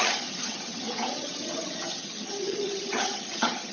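Sliced onion, dried red chillies and cashews sizzling steadily in hot oil in a nonstick pan, being fried until golden brown, while a steel spoon stirs them and scrapes the pan a few times, briefly near the start and in the last second.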